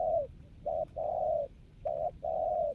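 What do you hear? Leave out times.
Spotted dove cooing over and over: short low coos, usually in groups of two or three, in an unbroken series.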